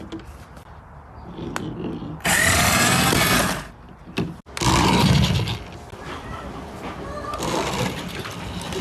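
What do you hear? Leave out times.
Small electric motors of remote-control toy cars whirring in several short bursts as they drive, with some voices in between.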